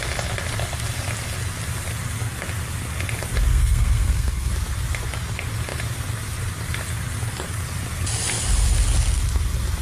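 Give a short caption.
Rubber eraser sizzling and crackling as it burns and melts in a flame, with a steady hiss, scattered crackles and three louder rushes of hiss.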